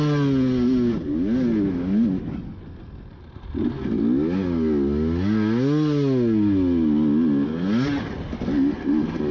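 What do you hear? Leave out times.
Husqvarna TE 300 two-stroke enduro motorcycle being ridden hard, its engine revving up and falling off over and over as the throttle is opened and closed.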